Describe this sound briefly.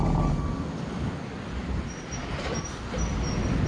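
Heavy diesel truck engine pulling away in traffic, its pitch climbing and dropping several times as it works through the gears.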